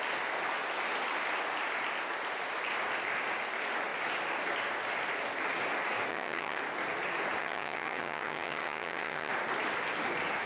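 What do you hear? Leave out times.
Audience applauding.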